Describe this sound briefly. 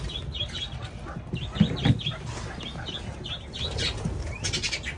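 White pigeon pecking mixed birdseed off stone paving: irregular light ticks of the beak striking seed and stone.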